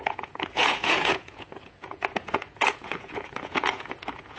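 Sheet of paper crinkling and tearing in irregular crackly bursts as a folded paper bag is pulled open by hand, with a longer tearing rustle about half a second in.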